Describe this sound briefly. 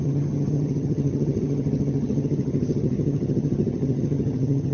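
Yamaha R25 parallel-twin engine idling steadily through a newly fitted KEA full-system aftermarket exhaust with a bent header and black silencer.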